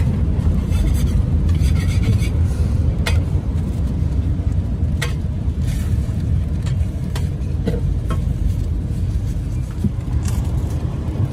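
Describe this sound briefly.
Eggs and a burger patty frying on a steel flat-top griddle, sizzling, with scattered sharp clicks and scrapes of a metal spatula and egg ring against the plate, over a steady low rumble.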